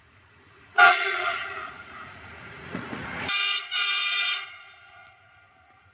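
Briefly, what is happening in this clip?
Locomotive horn sounding as the train passes close.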